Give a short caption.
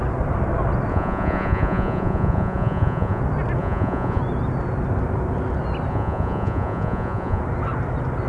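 Outdoor ambience of many birds calling, with geese honking, over a steady low background noise.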